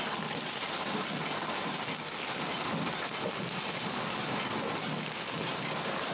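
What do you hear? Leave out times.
Garlic soil-cleaning machine running: soil and dry debris pouring and rattling through it as a dense, even hiss.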